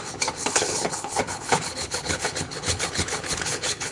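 Pumice stone scrubbing a chrome stove drip pan in quick repeated back-and-forth strokes, scraping off baked-on grease softened with oven cleaner.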